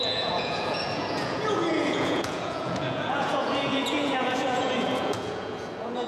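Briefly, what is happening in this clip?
A handball bouncing on a wooden sports-hall floor during play, mixed with players' voices calling out, all echoing in the large hall.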